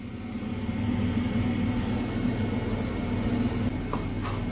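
Steady hum of a kitchen appliance motor, with a thin high tone over it and two light clicks near the end.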